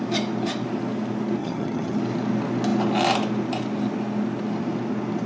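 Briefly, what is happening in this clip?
Knife blade clicking and scraping against a turban shell and cutting board as the meat is cut out of the shell: a few short sharp clicks.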